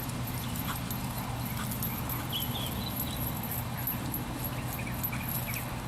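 Hoofbeats of a Missouri Fox Trotter mare fox-trotting on grass under a rider, over a steady low hum.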